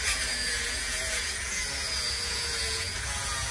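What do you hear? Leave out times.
Electric angle grinder with a wire-brush wheel running against dry deadwood, scouring and carving the wood. Its whine wavers up and down in pitch as the wheel bears on the wood.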